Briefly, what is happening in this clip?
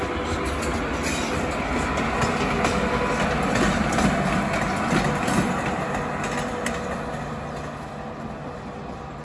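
SS8 electric locomotive passing through the station tracks.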